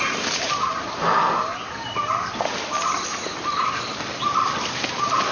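Elephants walking through jungle undergrowth: a regular hollow knocking about twice a second, with high chirping from the forest over it.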